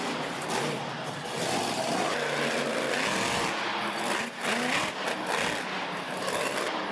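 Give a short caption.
Monster truck engines revving hard, the pitch rising and falling again and again as the trucks drive and jump.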